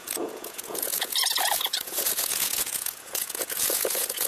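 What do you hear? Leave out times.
Hands-on handling noises while a shower curtain is hung on a rod: irregular clicks, knocks and plastic rustling.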